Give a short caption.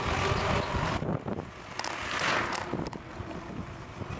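Wind buffeting the microphone of a handlebar-mounted camera on a moving bicycle, with road noise and frequent small knocks and rattles.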